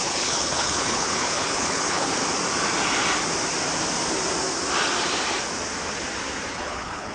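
Jet engines of a departing Boeing 787-10 airliner heard from the ground as it climbs away: a steady, even rushing noise that eases slightly near the end.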